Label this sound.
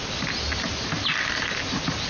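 pigeon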